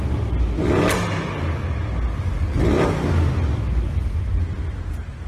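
Audi RS6 Performance twin-turbo V8 with sport exhaust, stationary and running with a deep low rumble, cut by short sharp exhaust bursts at the start, about a second in and again about two seconds later. It echoes off the concrete walls of a parking garage.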